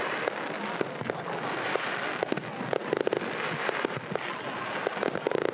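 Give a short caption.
Aerial fireworks display: a continuous run of sharp pops and bangs in quick succession, with no pause.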